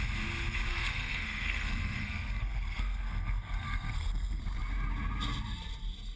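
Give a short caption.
Car being driven hard around a track, heard from a camera on its bonnet: the engine note repeatedly rises and falls under heavy wind noise on the microphone.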